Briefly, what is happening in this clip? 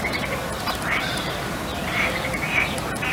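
Frogs calling faintly from a stream: short rattling croaks repeated several times, with an occasional high bird chirp.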